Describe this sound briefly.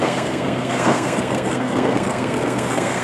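Motorbike riding at a steady cruising speed: the engine runs with an even, unchanging hum under road and rushing-air noise.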